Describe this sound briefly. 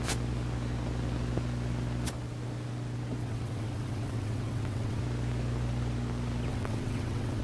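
Steady low electrical hum under a constant hiss.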